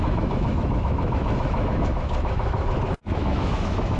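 Outrigger fishing boat's engine running steadily at close range, mixed with wind and water noise. The sound drops out for an instant about three seconds in.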